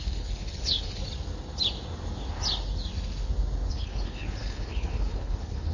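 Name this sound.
bird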